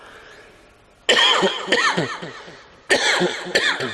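A man sobbing into a microphone during a prayer: two loud wordless outbursts, the first beginning just over a second in, each about a second long with a wavering pitch that keeps falling away.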